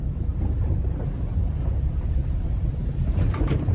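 Fishing boat at sea in rough weather: steady low engine rumble under heavy wind buffeting the microphone, with a louder rush of noise about three seconds in.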